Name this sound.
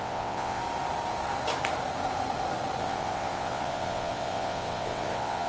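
fan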